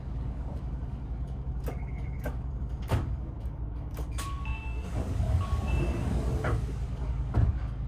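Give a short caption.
Inside a moving bus: a steady low drone from the engine and road, with rattles and clicks from the cabin fittings.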